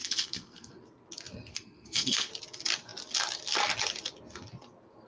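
Foil wrapper of a Panini Contenders baseball card pack being torn open and crinkled. It comes in several bursts of crackling and stops about four and a half seconds in.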